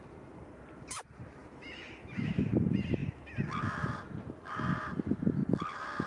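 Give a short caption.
Crows cawing repeatedly in short series, with scattered sharp clicks.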